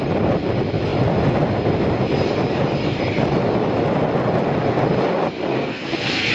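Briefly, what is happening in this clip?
Eurofighter Typhoon's twin Eurojet EJ200 turbofans running at taxi power: a steady jet rush with a high-pitched whine.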